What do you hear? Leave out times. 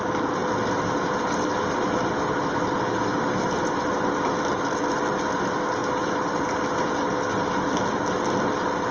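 A steady machine-like hum with a constant hiss, unchanging throughout.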